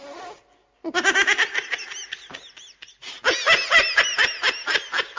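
Women laughing: short laughs from about half a second in, then a long run of quick repeated laughs from about halfway.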